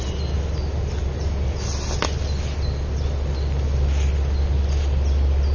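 Outdoor ambience: a steady low rumble under faint, short high chirps that repeat about twice a second, with one sharp click about two seconds in.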